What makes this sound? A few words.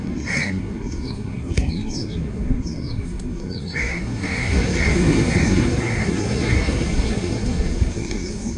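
crow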